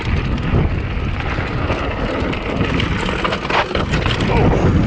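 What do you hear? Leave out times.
Wind buffeting the camera microphone on a mountain bike ridden fast down a dirt singletrack, with the tyres rolling over the dirt and frequent short knocks and rattles from the bike over bumps.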